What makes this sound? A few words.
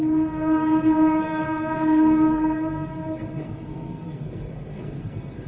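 horn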